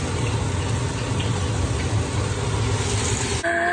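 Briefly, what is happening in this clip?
Marinated beef slices sizzling in a hot frying pan.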